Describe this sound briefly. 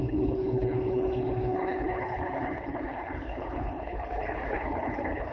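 Inside the cabin of a 2001 Mercedes-Benz O530 Citaro city bus.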